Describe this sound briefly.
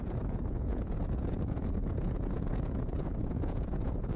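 Wind buffeting hard on the onboard microphone of an open-cockpit Locost 7 at speed, with the car's engine and road noise running underneath.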